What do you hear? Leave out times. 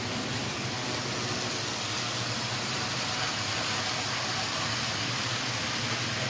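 HO scale model train running along the layout track.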